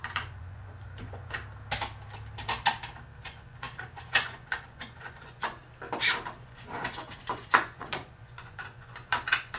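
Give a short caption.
Hand-turned Phillips screwdriver backing screws out of a patio umbrella's crank housing, with irregular small clicks and scrapes as the screws turn and the parts are handled.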